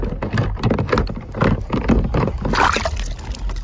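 Water splashing and sloshing in a plastic tub as a hand swishes through it, in irregular strokes, the loudest a little under three seconds in.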